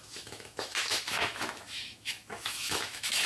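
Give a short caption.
Paper pages of a cross-stitch chart being leafed through and counted.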